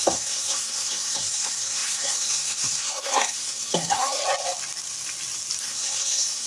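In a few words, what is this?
frying pan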